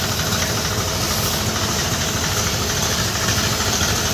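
Tractor engine running steadily at idle, driving the pump that feeds the hose sprayers.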